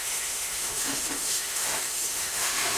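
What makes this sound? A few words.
water tap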